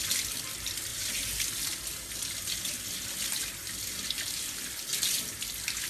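Kitchen tap running steadily into a sink as raw chicken skin is washed under it.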